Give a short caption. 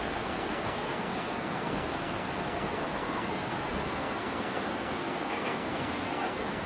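River water rushing steadily over a series of low stepped rock cascades.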